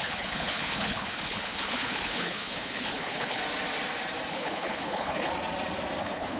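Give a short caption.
Airbus EC130B4 helicopter hovering and lifting off, its single turboshaft engine and rotors running steadily.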